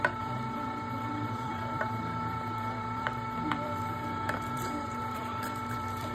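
Electric meat grinder running steadily under load with an even motor whine, pushing ground meat out of its tube into a freezer bag. A few sharp clicks come now and then.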